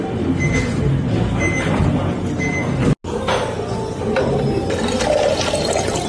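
Water pouring over ice into a tall glass, filling it for an iced Americano.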